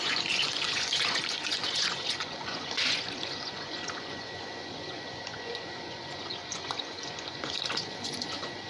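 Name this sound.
running water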